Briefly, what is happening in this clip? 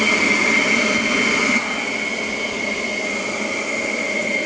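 KM Grand LR-BL570 cordless battery blower running steadily, blowing sawdust off the ground.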